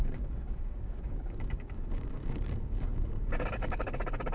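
Land Rover driving slowly along a gravel track, heard from inside the cabin: a steady low engine and tyre rumble with scattered small clicks. Near the end a dense buzzing rattle starts and keeps going.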